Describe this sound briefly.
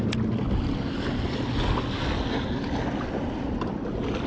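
Wind buffeting the microphone over lapping water.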